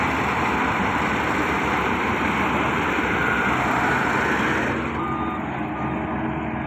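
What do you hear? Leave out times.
Changfa CF608 half-feed tracked rice combine harvester running steadily under load, its engine and harvesting machinery blending into one loud mechanical noise.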